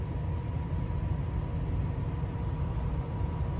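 Steady low rumble of an engine running, with a faint steady whine above it.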